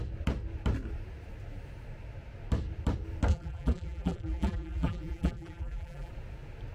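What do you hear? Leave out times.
Hammer tapping repeatedly on a part of an electric bed's linear actuator, held in pliers against a metal block.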